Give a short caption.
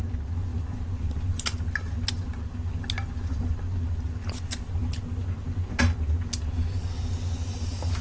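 Chopsticks tapping and scraping a small tin of spicy tuna as it is emptied into a pot of ramyeon. Scattered sharp clicks.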